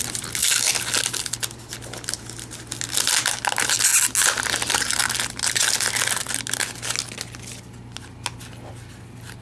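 Foil wrapper of a 2009-10 Panini Prestige basketball card pack crinkling and tearing as it is opened by hand, in irregular bursts for about seven seconds before dying down.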